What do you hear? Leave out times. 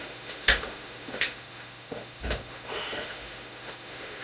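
Scattered, irregular clicks and knocks from someone moving about and handling things off-camera.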